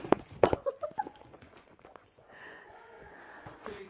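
A few sharp knocks and clicks on a hardwood floor, two loud ones in the first second then smaller ones, as a dog scrambles after and bumps a giant tennis-ball toy; then quieter.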